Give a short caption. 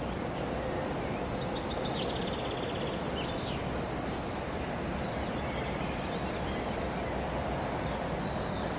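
Ballast train of hopper wagons hauled by an electric locomotive, pulling away into the distance.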